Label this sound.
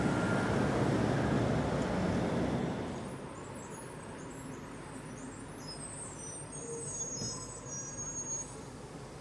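tram and bus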